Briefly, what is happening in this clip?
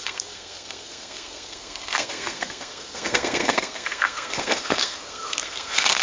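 Raggiana bird-of-paradise displaying at close range: several bursts of wing-flapping and feather rustling.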